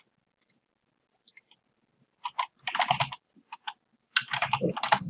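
Computer keyboard typing with mouse clicks: a few scattered clicks, then two quick runs of keystrokes about two and a half and four and a half seconds in.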